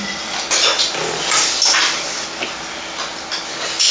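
Metal spoon and chopsticks clinking against a stainless steel bowl as noodle soup is stirred: a few scattered clinks, the loudest near the end.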